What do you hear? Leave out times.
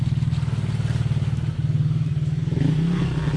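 A small motorcycle engine running close by, its pitch rising and falling several times as it is throttled.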